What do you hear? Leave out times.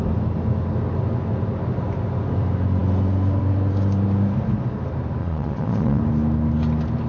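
Volkswagen Golf's engine and road noise heard from inside the cabin while driving.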